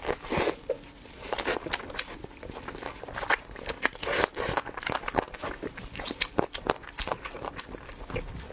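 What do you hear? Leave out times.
Close-miked eating of steamed chicken: chewing and mouth sounds with many irregular sharp clicks and smacks, and the meat being pulled apart by hand.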